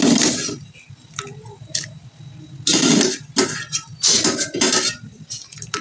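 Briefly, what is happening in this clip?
Wire-mesh strainer ladle clattering against a stainless steel pot and a plate as boiled broccoli and carrots are scooped out and tipped onto the plate, in three or four short bursts of knocks.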